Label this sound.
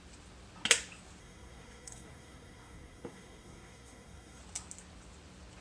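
pill bottle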